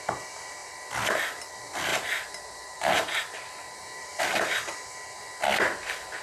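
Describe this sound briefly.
Knife cutting a long green eggplant held in the hand, with chunks dropping onto a wooden cutting board: a string of irregular short knocks and cuts.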